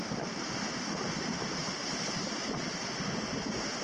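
Rough sea surf breaking and washing against a rock breakwater, with wind buffeting the microphone.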